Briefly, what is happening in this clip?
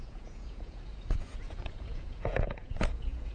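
A wooden rowing boat being paddled along a canal: quiet paddle and water sounds under a steady low rumble.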